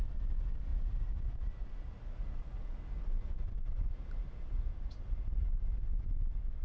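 Loud, uneven low rumble of jet airliner engines, with a faint steady whine higher up.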